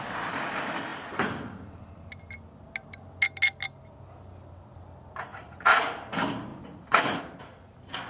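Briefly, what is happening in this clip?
Sharp metal clicks and clinks as a pulley roller and bolt are fitted into a steel bracket.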